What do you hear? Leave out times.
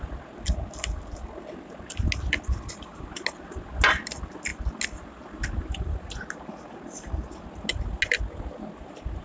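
A person eating chowmein noodles with a fork: chewing and slurping, with many sharp, irregular mouth clicks and fork taps.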